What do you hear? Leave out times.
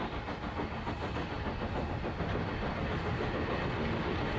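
Lambton tank no.29, a steam 0-6-2 tank locomotive, approaching under steam with a carriage.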